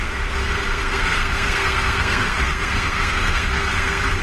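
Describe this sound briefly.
Honda motorcycle riding at freeway speed: wind rushing over the microphone with the engine's steady hum and low rumble underneath.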